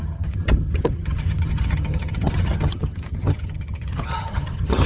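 Mountain bike riding over a rough forest singletrack: a steady deep rumble of tyres and wind on the bike-mounted microphone, with many quick knocks and rattles as the bike bounces over roots and bumps, and a brief hiss near the end.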